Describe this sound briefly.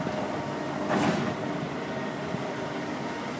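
Heavy machinery and vehicles at a road construction site.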